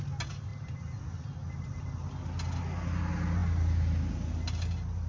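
Steady low motor hum that swells louder for about a second between two and a half and three and a half seconds in, with a few sharp clicks.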